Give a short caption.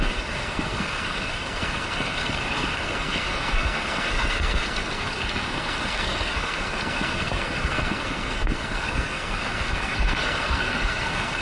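Steady rush of fast-moving river water around a pontoon boat.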